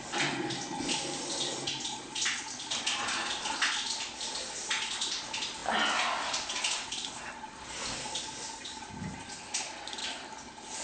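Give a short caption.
Water running from a leaking bathroom tap: a steady rush with many small splashes.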